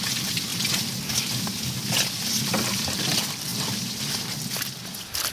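Horse-drawn wooden cart rolling along a rutted, muddy dirt track: a steady rumble and rattle from the cart and wheels, with a few sharp knocks.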